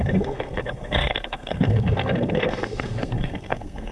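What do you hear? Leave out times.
A diver breathing underwater through a regulator.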